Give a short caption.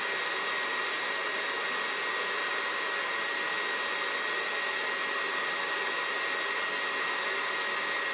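Heat gun blowing steadily: an even rush of air with a thin, high, steady whine.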